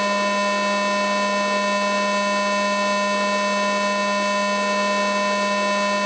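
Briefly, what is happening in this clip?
Steady electrical hum made of several constant tones over a faint hiss, unchanging.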